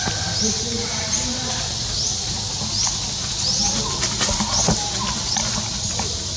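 Forest ambience: a steady high insect drone with a short rising chirp repeating about once a second. A few sharp clicks come past the middle, the loudest about five and a half seconds in.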